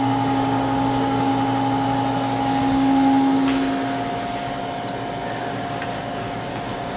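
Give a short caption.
A PM-727M mill's three-phase spindle motor runs slowly on a VFD at about 5.4 Hz output (spindle speed S500), giving a steady electric hum and whine with several constant tones.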